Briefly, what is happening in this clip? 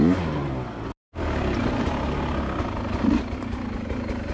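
Enduro motorcycle engine being ridden off-road, its revs rising and falling constantly as the rider works the throttle.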